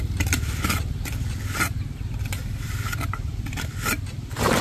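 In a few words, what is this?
trowel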